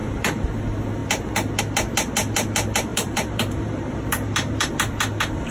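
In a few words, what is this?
clicks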